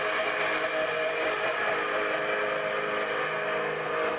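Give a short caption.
Noise-rock band playing live: loud, steady wall of distorted electric guitar and bass holding droning notes.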